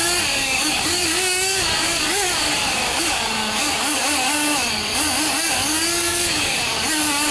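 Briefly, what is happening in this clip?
Nitro engine of a Bycmo RC car heard from the car itself at full race pace. It rises in pitch on the straights and drops off into the corners.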